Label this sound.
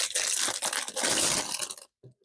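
plastic bag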